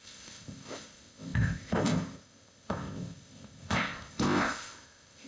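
H&K P7 M13 steel pistol knocked and slid on a wooden tabletop as it is turned over by hand: a handful of sharp knocks with short scrapes, the loudest about four seconds in.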